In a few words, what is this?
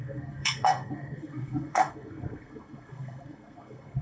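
kitchenware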